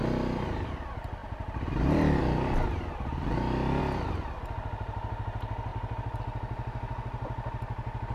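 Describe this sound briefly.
Honda CRF dual-sport motorcycle's single-cylinder four-stroke engine running at low revs, with a string of short throttle blips, each rising and falling, as the bike climbs over rock ledges.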